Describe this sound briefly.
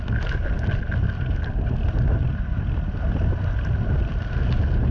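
Wind buffeting the microphone of an action camera on a bicycle coasting fast down a gravel road, with the tyres crunching and frequent small knocks and rattles from the bumps. A steady high whine runs underneath.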